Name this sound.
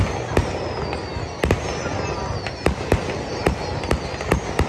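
fireworks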